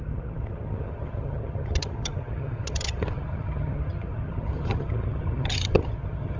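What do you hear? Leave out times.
Ratchet and cap wrench on an extension working the oil filter housing cap of a BMW N63TU V8.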